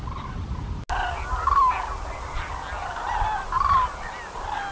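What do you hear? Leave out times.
A large flock of common cranes and geese calling over one another: many short, overlapping trumpeting and honking calls.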